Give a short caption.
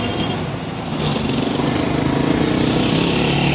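Engine of a small vehicle running as it moves through city traffic.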